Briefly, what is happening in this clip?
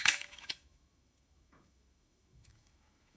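Hard plastic clicking and snapping as the battery cover comes off a toy RC car's plastic 27 MHz transmitter, worked with a screwdriver.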